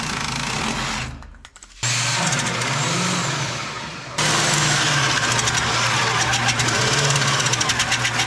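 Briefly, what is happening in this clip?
Heavy corded drill running under load, boring a large hole through a wooden stud with a big bit.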